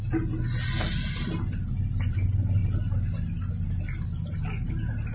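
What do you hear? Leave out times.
Papdi deep-frying in hot oil in a kadhai: a soft sizzle with scattered small crackles, and light taps and scrapes of a perforated metal frying ladle (jhara) turning them.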